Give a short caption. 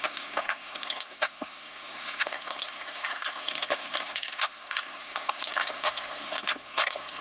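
Small metal hand tools clicking, tapping and scraping on a metal chassis and brass connector, as a small open-end wrench works the nut of a coaxial connector. Light clicks come in quick irregular runs, with a few sharper knocks.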